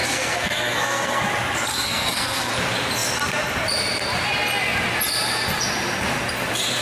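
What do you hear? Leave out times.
A basketball bouncing and knocking on a hardwood gym court during play, over steady crowd chatter in a large hall.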